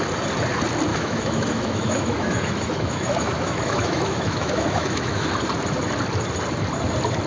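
Water of the River Ganga streaming steadily past, with a brief click near the end.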